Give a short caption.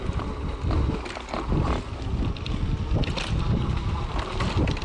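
Wind buffeting the microphone over the low rumble of a 20 x 4 inch fat tyre rolling over a rough forest dirt trail, with irregular knocks and rattles from the wheelchair's frame and suspension over bumps.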